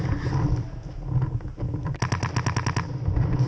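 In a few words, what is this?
paintball marker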